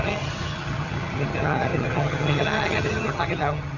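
Talking voices over the low, steady hum of a road vehicle's engine, which swells about two seconds in.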